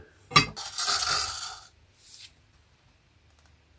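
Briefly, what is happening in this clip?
Small containers handled on a concrete floor.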